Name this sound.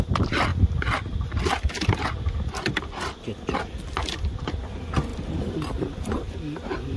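honey bee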